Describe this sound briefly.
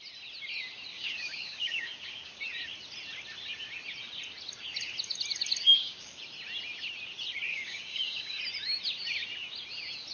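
Outdoor birdsong ambience: many small birds chirping continuously.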